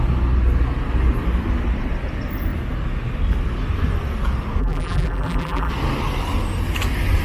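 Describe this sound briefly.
Road traffic on a city avenue: cars driving past, their tyre noise swelling and fading over a steady low rumble.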